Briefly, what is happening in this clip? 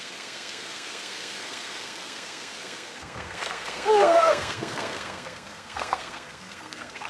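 Pool water sloshing and splashing as a person wades in and swims, over a steady rush of running water.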